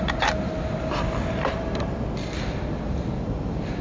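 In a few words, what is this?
clicks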